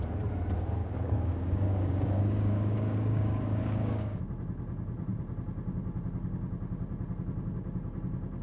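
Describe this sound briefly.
Side-by-side utility vehicle's engine running as it drives, heard from the seat, with a steady low engine drone under a wide hiss of motion noise.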